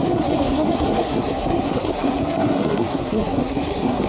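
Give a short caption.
Dog sled underway on a snow trail: a steady scraping hiss of the runners sliding over packed snow.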